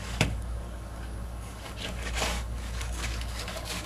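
Fillet knife cutting a croaker: soft scraping and slicing strokes as the blade works through skin, flesh and bone, with a sharp tick about half a second in, over a steady low hum.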